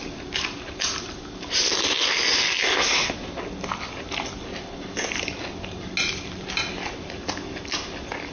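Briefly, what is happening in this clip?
Close-miked eating of chow mein and fried chicken legs: chewing and biting, with many short wet mouth clicks.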